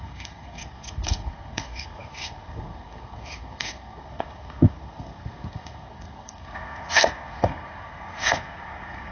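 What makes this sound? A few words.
pouring water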